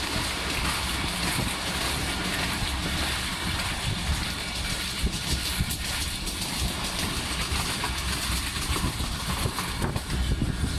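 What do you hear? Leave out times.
Pakistani passenger train running at speed, heard from inside a carriage: a steady rumble and rattle of the wheels on the rails, with irregular clicks and knocks.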